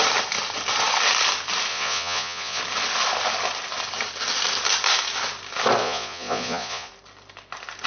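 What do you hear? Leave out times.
Plastic bubble wrap crinkling and crackling as it is handled, cut with scissors and pulled open, with many sharp clicks and snaps.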